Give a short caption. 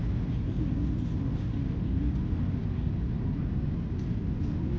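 Wind buffeting the microphone: a steady, uneven low rumble that covers most of the sound.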